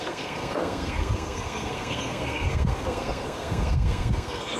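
Small birds chirping in short calls, with low gusts of wind buffeting the microphone, loudest about three and four seconds in.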